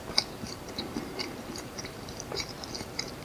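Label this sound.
chewing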